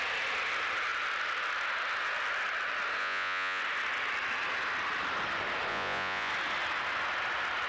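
Natural-gas compressor station blowdown: pressurised gas venting to the air through a stack, a loud, steady rushing hiss like a jet. The hiss dips slightly in pitch midway and rises again near the end.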